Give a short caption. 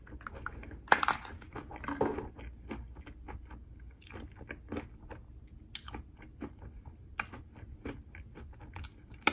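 Close-miked chewing and crunching of fried food, with many short sharp bites and mouth clicks.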